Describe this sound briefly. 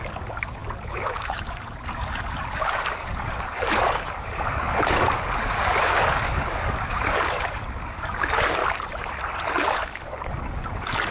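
Shallow stream running over rocks.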